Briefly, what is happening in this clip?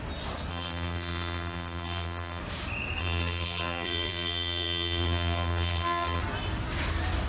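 Vehicle horns honking in busy street traffic.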